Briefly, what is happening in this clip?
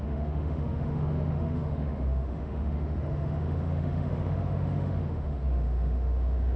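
Scania N94UD double-decker bus heard from inside the lower deck while in service: the 9-litre five-cylinder diesel runs with a steady low drone that swells and eases as the bus pulls and slows. Occasional knocks and rattles come from the bodywork.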